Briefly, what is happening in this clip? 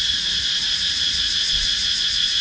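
A chorus of cicadas calling in a steady, unbroken high-pitched drone with a fast pulsing texture.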